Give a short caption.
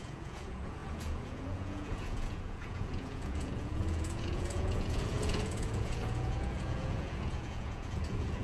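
Hyundai natural-gas town bus accelerating, heard from inside the cabin.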